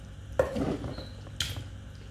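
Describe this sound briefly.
A spoon scraping and clinking against a wooden mortar and a plate in short irregular clusters, with wet squishing, as pounded mixed salad with noodles is scooped out and heaped onto the plate.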